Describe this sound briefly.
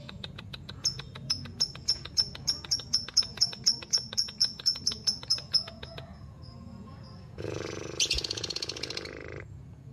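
Fischer's lovebird giving its challenge chatter (ngekek).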